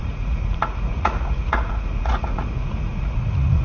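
A ratchet on a socket extension clicking in a handful of separate sharp ticks as the long starter mounting bolt is run up into the engine block. A steady low hum comes in near the end.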